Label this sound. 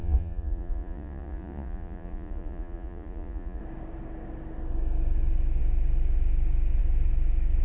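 engine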